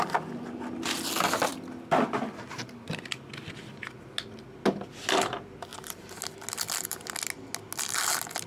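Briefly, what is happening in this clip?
Plastic shrink-wrap and foil card-pack wrappers crinkling and tearing in handled bursts with short pauses, as a box of hockey cards is opened and a pack is torn open.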